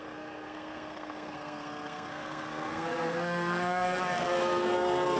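Radio-controlled model plane's propeller engine running, growing steadily louder as the plane comes in low over the field. From about halfway through, its pitch shifts up and down in steps.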